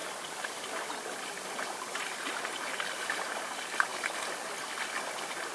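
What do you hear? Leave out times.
Upper Volga river water lapping and rippling against a grassy bank, a steady watery rush.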